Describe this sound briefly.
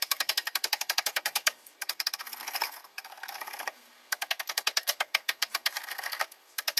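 Small axe chopping and paring a green birch billet on a wooden chopping block.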